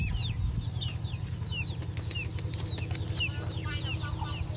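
Chickens calling: many short, high, falling peeps, over a steady low rumble.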